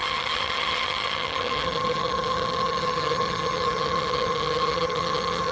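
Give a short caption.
Steady high whine of aircraft jet turbines.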